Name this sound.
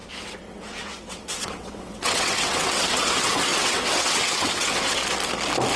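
plastic bag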